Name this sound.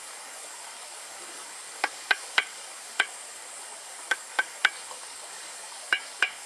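knocking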